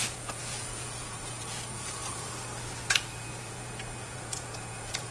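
Air handler blower running with a steady low hum, with a few sharp clicks and taps as the static pressure probe is put into the supply duct: one pair just after the start, one about two and a half seconds in and one near the end.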